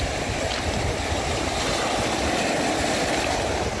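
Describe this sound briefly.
Surf breaking and washing over a pebble beach.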